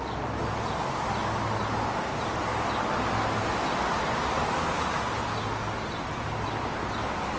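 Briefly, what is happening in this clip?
Freight train of tank cars rolling across a railway bridge: a steady rumble and low hum, with faint, evenly repeated clicks of wheels passing over rail joints.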